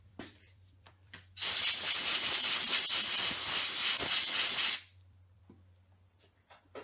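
Compressed-air blow gun hissing in one steady blast of about three seconds, blowing swarf off a workpiece in a metal lathe chuck; the blast starts about one and a half seconds in and cuts off sharply. A few faint clicks and a low steady hum lie around it.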